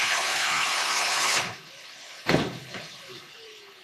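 Aerosol can of expanding foam spraying with a loud rasping hiss for about a second and a half. A sharp knock follows, then a whistle-like tone that slides down in pitch.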